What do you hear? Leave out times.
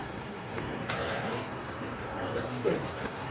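Crickets chirring steadily in a continuous high-pitched trill, with faint low voices talking quietly.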